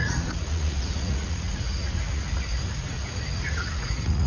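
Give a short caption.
Rural outdoor ambience.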